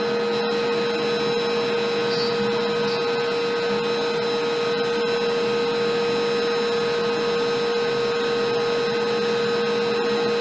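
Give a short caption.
A LowRider CNC's trim router runs steadily at its lowest speed setting, its single-flute upcut bit cutting MDF. The result is an even, constant whine with a few fixed tones over a rushing noise.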